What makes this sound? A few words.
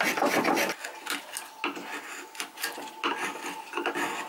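hand tools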